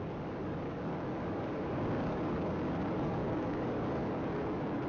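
Space Shuttle Atlantis's two solid rocket boosters and three main engines firing during ascent: a steady, low rocket noise that grows a little louder about two seconds in.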